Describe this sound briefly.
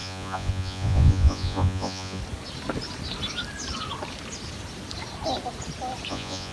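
Chickens clucking softly: short, scattered calls.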